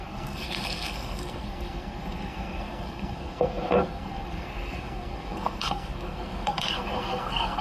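Two sharp clinks of hard objects close together about four seconds in, the second ringing briefly, then a few lighter taps over a steady background hiss.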